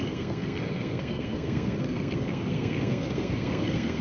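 Queensland Rail electric train standing at the platform with its doors open, giving a steady low rumble. Faint short high beeps repeat about once a second.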